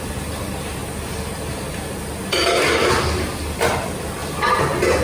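White ceramic bowls clattering and clinking against one another as they are handled and stacked in plastic basins and baskets: quiet at first, then a loud clatter about halfway through and a few shorter knocks near the end.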